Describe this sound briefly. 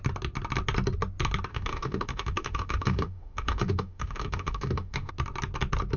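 Continuous typing on a GK64X mechanical keyboard with lubed Kailh Box Red Pro linear switches, XDA keycaps and a foam-dampened aluminium case, set on a cork mat.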